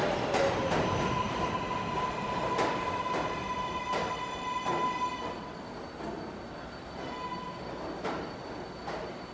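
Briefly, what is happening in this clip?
R188 subway train pulling into an underground station: heavy rumbling with a rapid run of wheel clicks over the rail joints as the cars pass.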